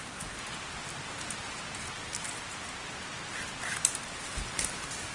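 Steady outdoor hiss with a few faint, short clicks and knocks of wooden branches being handled and set in place.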